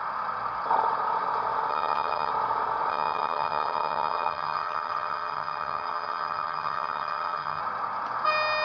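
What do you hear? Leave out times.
Sound decoder of a Märklin model DB class 216 diesel locomotive playing a steady diesel engine hum through the model's small speaker.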